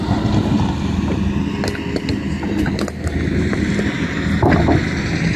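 A steady engine hum with scattered clicks and knocks; the loudest is a single knock nearly four and a half seconds in.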